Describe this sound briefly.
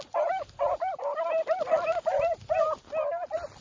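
A pack of rabbit hounds baying in a dense, overlapping chorus of quick, repeated calls: the sign of the hounds running on a rabbit's scent.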